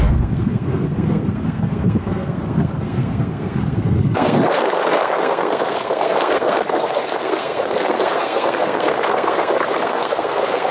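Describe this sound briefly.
Rushing river rapids heard under heavy wind rumble on the microphone.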